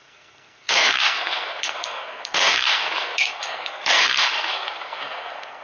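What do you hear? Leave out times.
Glock 20 10mm pistol fired without a suppressor.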